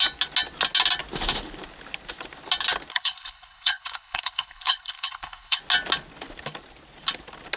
Lithuania, Nolenai, found object: empty beer can
contact microphone on empty beer can..rain is starting
April 2012